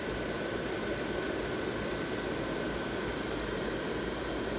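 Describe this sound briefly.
Steady whirring hum of the blower fans that keep a crowd of inflatable Christmas decorations inflated, with a few faint steady tones over it.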